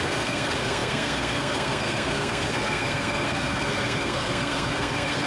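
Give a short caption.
Four-colour Halm Jet envelope offset press running at speed as envelopes feed through: a steady, dense mechanical clatter with a faint high whine held throughout.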